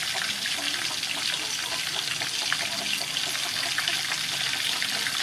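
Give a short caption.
Breaded chicken wings deep-frying in a pan of hot oil: a steady, dense sizzle with fine crackling.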